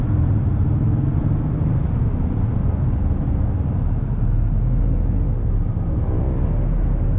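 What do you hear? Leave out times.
Street traffic: motorcycles and cars passing on the road, over a steady low rumble.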